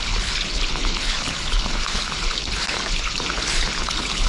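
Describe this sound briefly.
Steady rain falling on a lake's surface, a constant patter with many scattered sharp drop taps.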